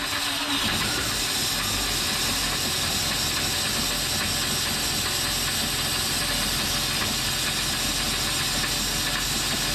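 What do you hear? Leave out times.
MerCruiser 5.0-litre V8 sterndrive engine being started, heard close at the open engine bay.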